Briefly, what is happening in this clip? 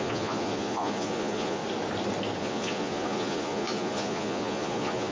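Breaded squid frying in hot oil in a frying pan: a steady sizzle, with a few sharp clicks of chopsticks against the pan.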